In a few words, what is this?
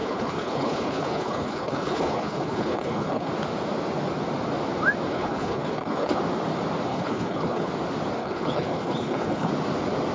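ambient noise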